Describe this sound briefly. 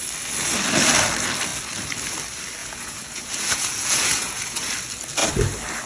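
Gloved hands squeezing and mashing a sponge through thick wet white cleaning-powder paste and foamy water: irregular wet squelching and crackling foam, with sharp clicks scattered throughout.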